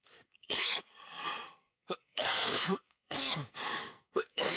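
A man coughing hard: a run of several harsh coughs, the loudest about two and a half seconds in, with softer breaths between them.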